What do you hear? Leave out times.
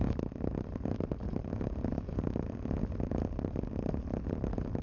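Road bicycle riding over cobblestones, heard through a handlebar-mounted GoPro Hero Session. A constant dense rattle and clatter over a steady low rumble.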